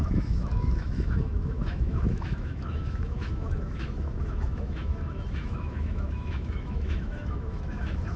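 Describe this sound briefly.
Wind rumbling on the microphone, a steady low buffeting with scattered faint clicks through it.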